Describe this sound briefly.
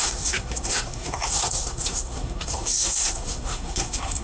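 Plastic wrapping and a cardboard box rustling and crinkling in scattered bursts as a new brass booster pump is unpacked, over a steady low hum.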